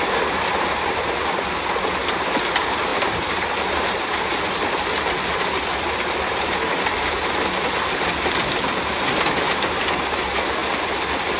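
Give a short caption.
A steady, even rushing noise with no tune or beat: the masking sound bed of a subliminal track, over which spoken affirmations are laid too quietly to be heard.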